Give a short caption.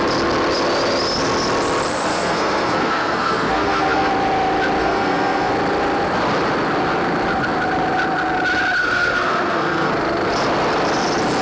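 Racing kart's engine running hard, heard through an onboard camera mic with heavy wind and vibration noise.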